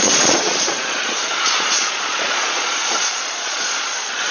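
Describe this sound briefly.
Electric locomotive and an intermodal freight train of pocket wagons carrying lorry trailers rolling through: steady rolling noise with clicking of wheels over rail joints and some thin wheel squeal.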